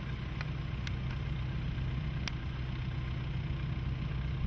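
A vehicle engine idling with a steady low hum that cuts off suddenly about four seconds in, over a wash of wind noise, with a few faint ticks.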